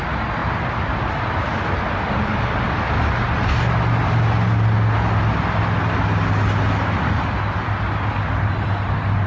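Outdoor road-traffic noise, with a vehicle's low engine rumble swelling about halfway through and then easing off.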